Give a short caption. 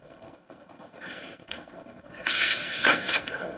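Pages of a small hardcover sketchbook being turned and handled: scattered paper rustles and flicks, with a couple of sharper snaps.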